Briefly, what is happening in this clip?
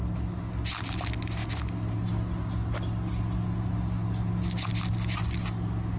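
Kittens chewing dry kibble, a scattered crunching and crackling over a steady low hum.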